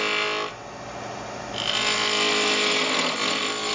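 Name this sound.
wood lathe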